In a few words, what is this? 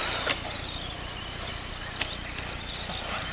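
ambience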